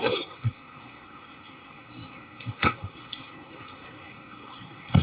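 A few sharp clicks from a computer mouse and keyboard as a number is entered, with the loudest click about two and a half seconds in and another near the end.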